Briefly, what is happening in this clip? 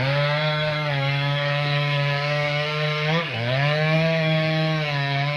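Petrol chainsaw cutting into a tree trunk.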